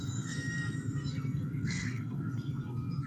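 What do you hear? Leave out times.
Diesel-electric locomotive idling at a standstill with a steady low drone, while birds call and chirp in short bursts over it.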